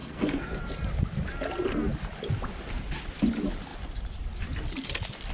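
Boat sitting on river water: a steady low rumble of wind and water against the hull, with faint murmured voices and a few short high whistled notes in the first two seconds.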